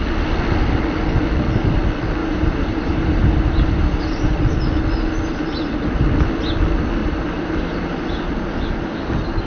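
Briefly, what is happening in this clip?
Steady drone of a vehicle's motor while riding along a road, under heavy wind rumble on the microphone.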